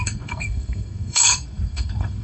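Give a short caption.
Scattered small clicks and clinks as a metal hair-tinsel hook tool is handled.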